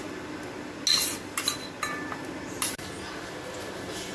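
Steel spoon clinking against a stainless steel bowl while slices of rusk are dipped in sugar syrup and lifted out: about five sharp, ringing clinks in the first three seconds, the loudest about a second in.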